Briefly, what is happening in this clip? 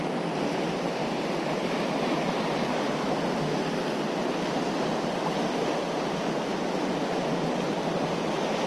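Fast whitewater riffles of a mountain trout river running high, rushing steadily close by with an even, unbroken hiss and roar.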